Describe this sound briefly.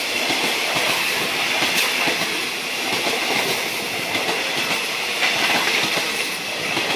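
Passenger coaches of a train on the adjacent track rushing past close by, wheels clattering over the rail joints in a steady clickety-clack, heard from an open window of a moving train.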